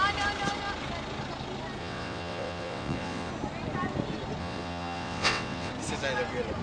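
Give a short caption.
Indistinct children's voices and calls over a steady low hum of an idling vehicle engine.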